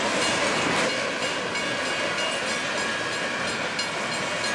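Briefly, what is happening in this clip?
Freight cars of a long manifest train rolling steadily past, steel wheels clicking over the rail joints in a continuous rumbling run.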